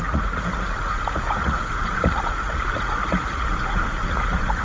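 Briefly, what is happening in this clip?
Flowing water of a small stream heard underwater: a muffled, steady rush with scattered faint ticks.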